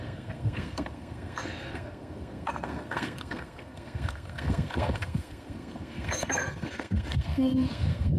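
Scattered light clicks and knocks, then a run of heavier low thumps near the end, footsteps on concrete.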